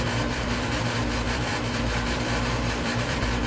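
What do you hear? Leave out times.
Air conditioning unit running with a steady, even hum.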